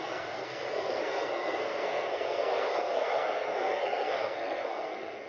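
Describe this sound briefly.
Boeing 737-400's CFM56-3 turbofan engines at takeoff power during the takeoff roll.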